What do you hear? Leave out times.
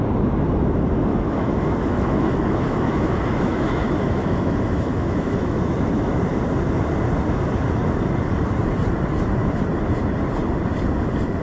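Rough surf washing over a rocky reef shelf: a steady rush of breaking waves and churning foam.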